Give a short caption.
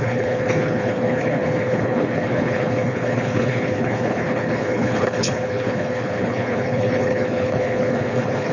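Steady city street background: a continuous mechanical hum with one constant tone over an even rush of noise.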